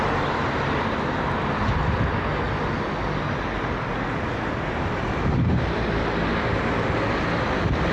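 City street ambience: a steady hum of traffic, with wind buffeting the phone's microphone in low rumbles about five and a half seconds in and again near the end.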